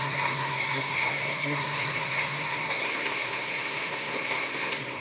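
Countertop blender with a glass jar running steadily, blending milk, Oreos, carrots and grapes into a drink. The motor winds down, falling in pitch, as it is switched off near the end.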